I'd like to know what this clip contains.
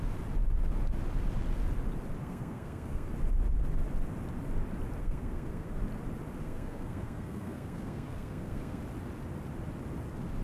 Soundscapes > Nature
The sound of electrical lines during a heavy rainstorm one evening in Manzanita, Oregon along the main drag. No real sounds of cars passing by or chatter, but a lot of wind.